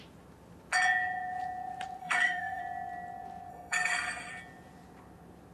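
Stemmed wine glasses clinking as they are gathered onto a tray: a light tap, then three clear strikes about a second and a half apart, each leaving a ringing glass tone that slowly fades.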